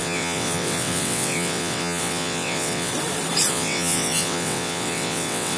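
Outdoor background hiss with a faint short chirp from a small animal repeating about once a second. A brief, louder hiss a little past the middle is the loudest thing.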